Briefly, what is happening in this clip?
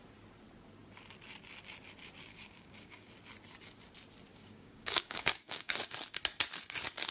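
A spatula stirring a thick, creamy mixture of cream cheese, yogurt, cooked lentils, diced red onion and cucumber in a glass bowl: irregular wet squelching with light taps against the glass.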